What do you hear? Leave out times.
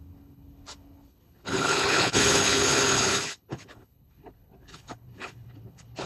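Cordless drill with a large wood-boring bit running into a wooden board.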